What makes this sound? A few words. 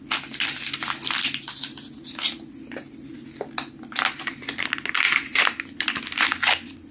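plastic packet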